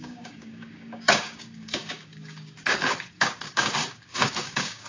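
Rear widebody fender flare being cracked off a Dodge Charger's wheel arch. There is one loud sharp crack about a second in, then a quick series of cracks and snaps as the flare breaks loose.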